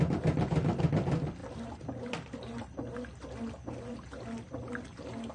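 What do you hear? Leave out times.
Consul 13 kg top-load washing machine agitating a load of towels in soapy water: the agitator motor hums through repeated back-and-forth strokes with water sloshing.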